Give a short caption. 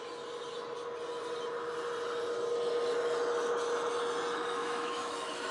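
Bachmann Class 70 model locomotive's DCC sound decoder playing a Class 70 diesel engine sound file through its small EM1 speaker, a steady engine note under the running of the model container train.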